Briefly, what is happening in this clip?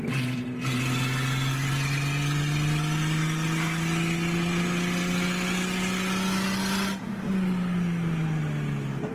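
Datsun 280Z's straight-six on straight pipes, heard from inside the cabin while driven hard.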